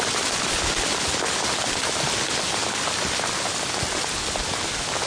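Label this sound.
rain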